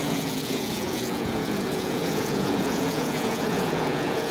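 A pack of super late model stock cars racing past, their V8 engines making a loud, steady drone. Several engine notes overlap, rising and falling in pitch as the cars go by.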